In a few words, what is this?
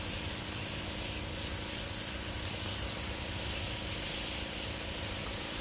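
airbrush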